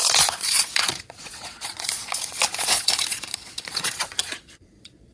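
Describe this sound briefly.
A Hot Wheels blister card torn open by hand.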